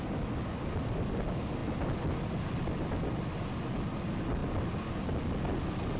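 Steady, loud rush of a passenger train running at speed: low rumble of the train with wind buffeting the microphone.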